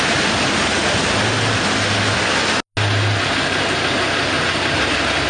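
Steady street noise of traffic on a wet road, with a low engine hum that comes and goes. The sound drops out completely for a moment about two and a half seconds in.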